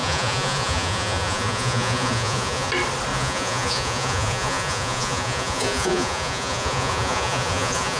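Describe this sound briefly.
Gram-flour fafda strips deep-frying in hot oil in a kadhai, a steady sizzle, with a few light clinks of a metal slotted spoon against the pan as the strips are moved.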